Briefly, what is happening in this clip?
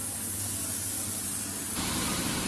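Hissing and spraying in short, abruptly cut stretches as motorcycle fuel injectors are cleaned and tested.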